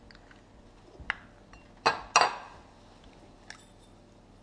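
Egg rapped on the rim of a ceramic bowl to crack it: two sharp knocks about a third of a second apart near the middle. There are lighter clicks of shell against the bowl before and after.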